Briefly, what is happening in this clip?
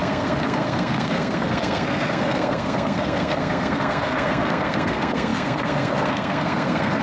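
A pickup truck driving slowly across a gravel lot, heard from inside the cab.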